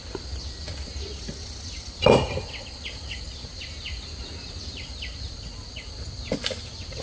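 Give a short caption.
Chopping into wood.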